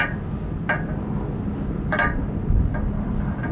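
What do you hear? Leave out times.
Wind noise on the microphone over a steady low rumble and faint hum, with short sharp clicks and ticks scattered irregularly through it.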